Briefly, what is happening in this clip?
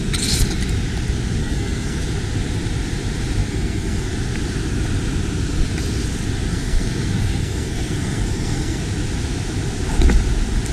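Steady rushing roar of a river waterfall and rapids, with a couple of footstep scuffs on the trail.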